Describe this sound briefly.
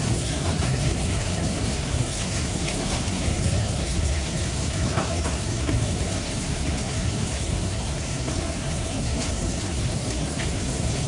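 Flour-dredged whole sea bass shallow-frying in hot oil in a pan: a steady sizzle with sharp spits and pops now and then.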